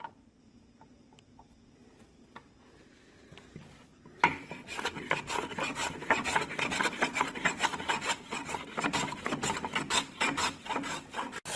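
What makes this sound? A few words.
hand saw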